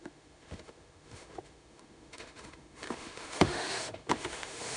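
Hands handling and turning a cardboard display box with a clear plastic window: a few light taps, then from about three seconds in a stretch of rustling and rubbing with a sharp knock.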